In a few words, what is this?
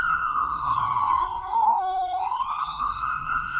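ambulance siren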